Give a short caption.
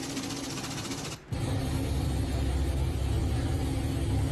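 Steady rushing noise of floodwater and rain on phone microphones, in several short clips joined by abrupt cuts.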